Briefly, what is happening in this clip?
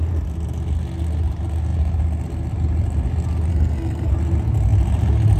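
Grave Digger monster trucks' supercharged V8 engines.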